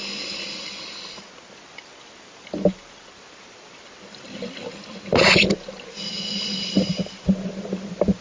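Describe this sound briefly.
Underwater scuba diver breathing through a regulator.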